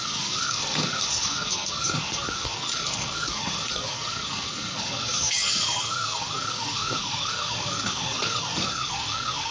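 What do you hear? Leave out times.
Emergency-vehicle siren on a fast yelp.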